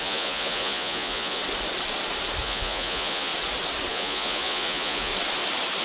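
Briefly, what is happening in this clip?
Catfish stir-fry with lemongrass and chilies sizzling steadily in a wok, an even hiss with no stirring strokes.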